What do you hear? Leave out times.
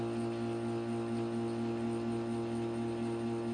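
PM25 CNC mill roughing 4340 steel with a carbide end mill, the tool worn dull from earlier use: a loud, steady cutting tone made of several held pitches.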